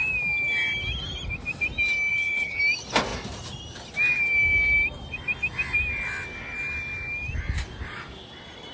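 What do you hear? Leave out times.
A person whistling to call kites in to be fed: two long, steady high notes, each broken by a quick run of short chirps.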